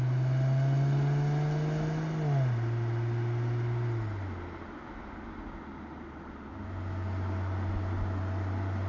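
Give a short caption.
Mercedes-Benz E-Class Coupé engine running as the car drives.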